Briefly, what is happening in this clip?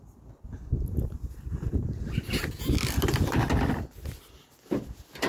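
A pickup's tailgate and bed cover being handled.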